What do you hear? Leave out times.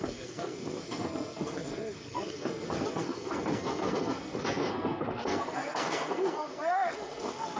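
Ringside crowd shouting and calling out over one another, with a few thumps.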